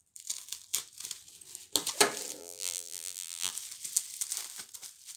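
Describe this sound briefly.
Bubble wrap crinkling and crackling as it is pulled off a small cardboard box by hand.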